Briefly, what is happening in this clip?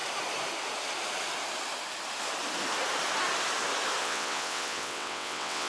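Baltic Sea waves washing onto the shore, a steady rush of surf that rises and falls in slow surges.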